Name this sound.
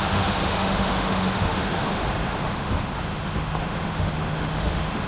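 rain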